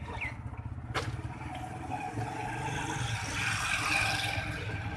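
A motor vehicle passing close by: its noise swells to a peak about three and a half seconds in over a steady low rumble. A single sharp knock about half a second in.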